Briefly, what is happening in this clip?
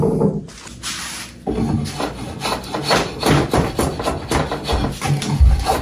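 Vintage L&IJ White timber-framing drawknife taking heavy rough-out cuts in wood.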